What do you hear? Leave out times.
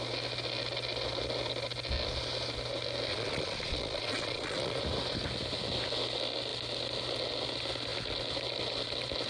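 iPhone 4s system sounds played through a portable speaker, distorted and crackly.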